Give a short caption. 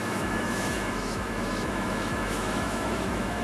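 Steady machine drone with a faint constant whine, as from bakery machinery or a ventilation fan, with faint light ticks of dough and trays being handled.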